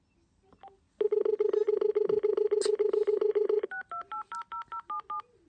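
Uniden XDECT cordless phone handset: a short key beep, then a loud, rapidly fluttering low dial tone for about three seconds, then about ten quick two-note keypad tones as a phone number is dialled.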